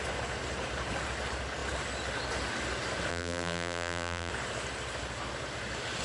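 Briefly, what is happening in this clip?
The swollen River North Tyne in spate after heavy rain.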